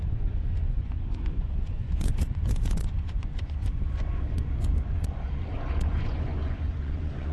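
Classic unlimited hydroplane's aircraft piston engine running loud, a steady low rumble with scattered sharp clicks and wind on the microphone.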